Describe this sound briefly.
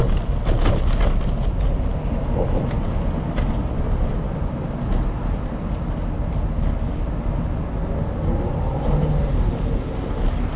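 Ride noise from a bicycle rolling over city streets: a steady rumble of wind on the microphone and tyre noise, with scattered sharp clicks and rattles from bumps. Vehicle traffic is in the background.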